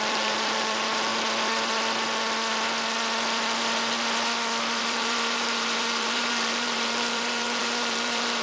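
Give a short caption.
Small Hobbyking RC pulse jet engine running on its stand: a loud, steady buzzing drone at one unchanging pitch over a harsh rushing hiss.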